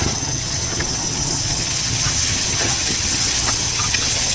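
Insects trilling steadily on one high note. Beneath it is a soft hiss of steaks and kabobs cooking over an open-fire grill, with a couple of faint crackles.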